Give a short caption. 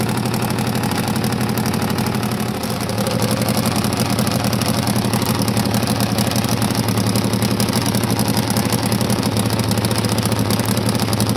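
Top Fuel nitro-burning Harley-Davidson V-twin drag bike engine.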